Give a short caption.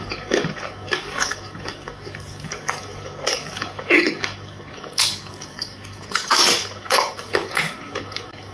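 Close-up eating sounds: wet lip smacks and chewing of pounded yam fufu and chicken in black soup, eaten with the fingers.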